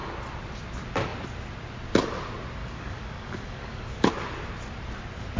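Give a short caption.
Tennis balls struck with a racket in forehand groundstrokes off a ball machine.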